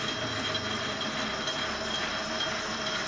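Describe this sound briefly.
Metal lathe running steadily while turning a steel bar: an even mechanical noise with two steady whining tones, one middling and one high.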